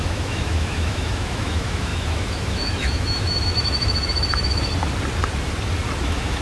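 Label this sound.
songbird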